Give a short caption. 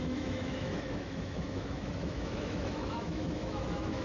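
East Rail line electric multiple-unit train running past close by along the platform as it pulls away, its motor whine rising in pitch in several steps as it speeds up, over a steady rumble of wheels on track.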